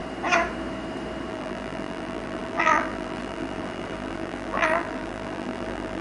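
Blue-crowned conure giving three short calls, about two seconds apart.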